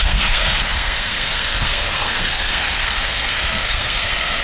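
Water pouring off the rim of a mushroom-shaped pool fountain and splashing into the pool: a steady rushing hiss. It is louder with a few low thumps in the first second, then settles to an even, slightly quieter rush.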